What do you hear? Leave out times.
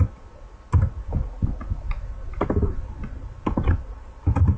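Typing on a computer keyboard.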